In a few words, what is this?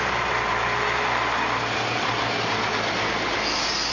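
truck engine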